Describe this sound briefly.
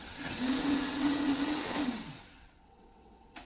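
Vitamix Super 5000 blender crushing ice, a loud steady run with many sharp knocks of ice against the container.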